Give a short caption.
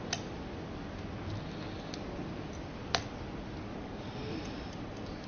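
Lock pick and tension wrench clicking in the keyway of an Assa 700 pin-tumbler cylinder as its pins are worked during picking. The clicks are short, sharp and irregular.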